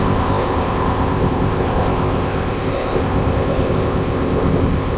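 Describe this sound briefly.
Running noise inside a Badner Bahn (Wiener Lokalbahnen) light-rail car under way: a steady low rumble of wheels on track.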